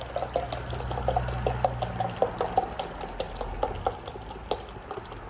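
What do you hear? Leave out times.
Guinness Draught stout poured from its nitrogen-widget can into a stemmed glass: the beer glugs and splashes into the glass, the pitch rising as the glass fills.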